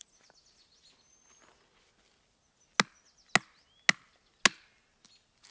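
Hatchet chopping resin-rich pine fatwood on a stump: four sharp strikes about half a second apart, starting about halfway through, after a few faint clicks of wood being handled.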